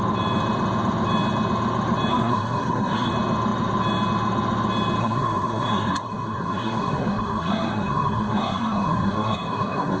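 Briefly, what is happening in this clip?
Car engine idling steadily, heard from inside the cabin, with a thin steady whine above the engine note. The engine is at full operating temperature, coolant around 215°F, just short of the point where the electric radiator fan cuts in.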